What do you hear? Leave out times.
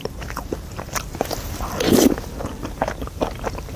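Close-miked eating: chewing and slurping spicy rabokki noodles and broth from a spoon, with many small mouth clicks and a few louder slurps spread through.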